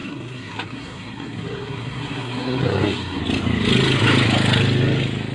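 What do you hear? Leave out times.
A motor vehicle passes close by.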